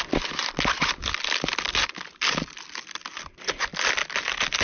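A knife cutting into a raw cabbage head, the crisp leaves crunching and tearing in quick, irregular strokes.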